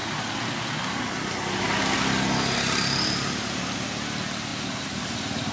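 A motor vehicle's engine hum, swelling about one to three seconds in and then easing, over steady outdoor background noise.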